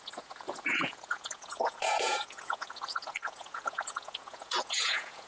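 Thick dry-fish curry simmering in an open pot, its bubbles bursting in a scatter of small irregular pops, with a few louder gurgling pops.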